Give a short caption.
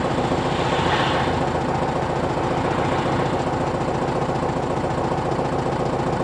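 Car engine idling steadily.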